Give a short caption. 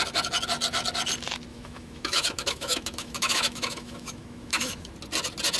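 Hand scraper rasping rust and old coating off the underside of a box truck in quick repeated strokes. It comes in bursts with short pauses.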